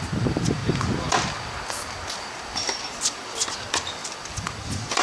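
Two sharp pops of a tennis ball being struck by a racket, about four seconds apart.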